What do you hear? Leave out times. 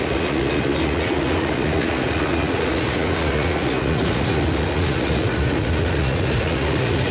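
Double-stack intermodal container well cars rolling past: a steady rumble of steel wheels on the rails, with faint steady tones and scattered clicks.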